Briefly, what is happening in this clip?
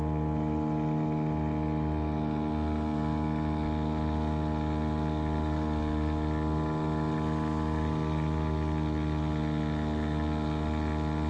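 Outboard motor on a small open boat running steadily at cruising speed, one even engine note throughout.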